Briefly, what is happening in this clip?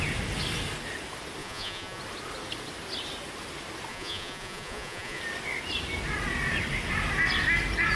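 Birds calling in short, scattered chirps.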